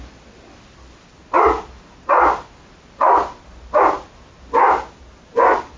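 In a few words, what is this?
dog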